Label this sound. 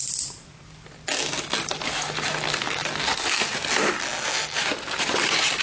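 utility knife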